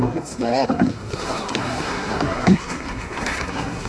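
A man muttering a word or two, faint and short, over low outdoor background noise with a few light clicks.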